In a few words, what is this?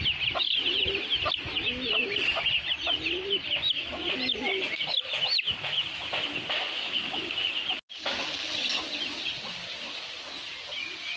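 chick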